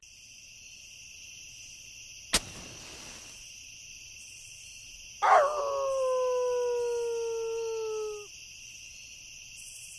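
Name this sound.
howl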